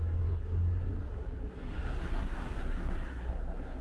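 City street traffic: a steady low rumble of passing cars and buses, swelling briefly about two seconds in.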